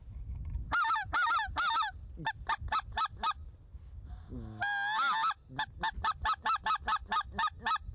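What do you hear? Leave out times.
Hand-held goose call blown in quick runs of short, high honking notes, broken by a couple of longer wavering notes, imitating geese to draw them in.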